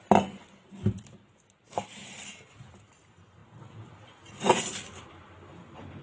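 Stainless steel mixing bowl knocked and clinked about four times as ingredients are put into it by hand, the loudest knock about four and a half seconds in.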